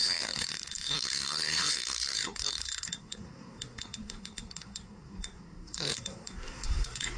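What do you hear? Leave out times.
Fishing reel clicking rapidly in three long runs with short pauses between, the reel working against a large fish on the line.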